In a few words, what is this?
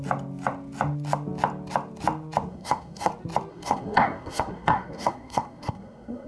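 knife chopping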